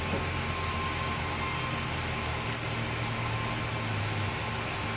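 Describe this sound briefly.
Sawmill's large vertical band saw running steadily, with the drone and hum of its drive motor and blade.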